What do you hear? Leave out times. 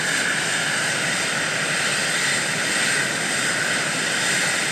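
Twin General Electric F404 jet engines of CF-18 Hornet fighters running on the ground.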